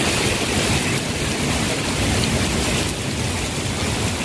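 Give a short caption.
Heavy typhoon rain pouring steadily, a dense hiss.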